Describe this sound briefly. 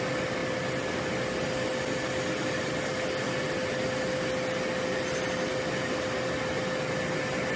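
Steady industrial din of a forge shop at an open furnace.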